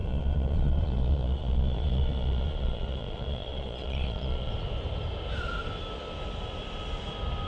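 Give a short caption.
Electric regional multiple unit passing close on the tracks: a loud rumble of wheels on rail with a motor whine that slides slowly down in pitch.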